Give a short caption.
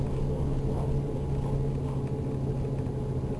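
Inside an Orion VII NG hybrid bus under way.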